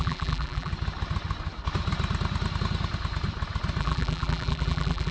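Yamaha Virago XV1100's air-cooled V-twin idling steadily, a rapid even low pulsing.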